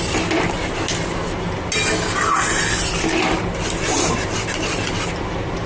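Flat metal spatula stirring and scraping thick, wet oats khichdi around a metal pan, with several uneven scrapes and a few light knocks against the pan.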